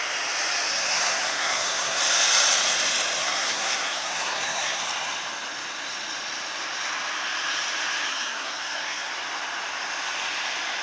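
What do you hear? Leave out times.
Distant jet engine noise from a Boeing 737-800 freighter moving on the airfield.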